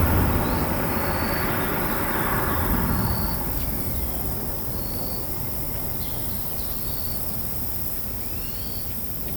上金暖1鄰, Fuxing Dist., Taoyuan City - traffic sound
Bird call, Cicada sound, traffic sound
Zoom H2n MS+XY
Taoyuan City, Taiwan, 10 August 2017